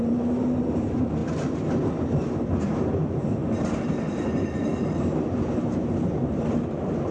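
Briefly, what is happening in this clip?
Four-wheel tram running, heard from inside its cab.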